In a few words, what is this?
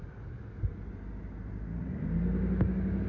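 fireworks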